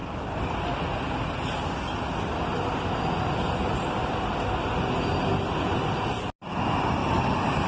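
Steady rumble of bus engines and street traffic. It breaks off for an instant near the end, then comes back a little louder with a city bus close by.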